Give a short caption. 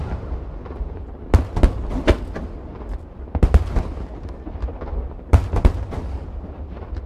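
Fireworks shells bursting: 7-gō (No. 7) underwater fireworks breaking on the river together with aerial shells overhead.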